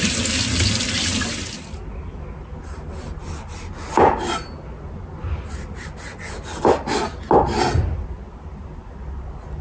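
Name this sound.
knife chopping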